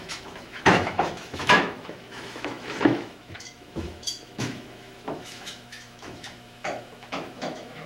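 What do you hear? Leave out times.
Irregular knocks and clicks of hands and tools working on the mechanism of a screw-drive lift unit.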